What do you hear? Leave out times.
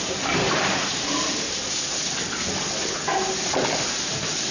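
Water from a hose spraying steadily over pigs and the wet concrete pen floor, a continuous hiss.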